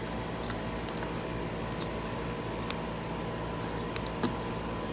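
A few short clicks and taps of fingers handling a new condenser fan motor and picking at its plastic drain plug, over a steady background hum.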